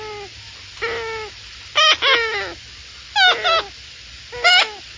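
Parakeets calling: a run of short, bending squawks, some in quick pairs, faint at first and growing louder, the loudest about four seconds in.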